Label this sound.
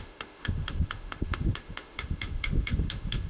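tapping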